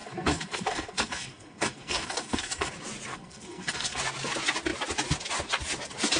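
Cardboard box being opened by hand: flaps pulled open and packaging rustling, with many short scattered clicks and scrapes.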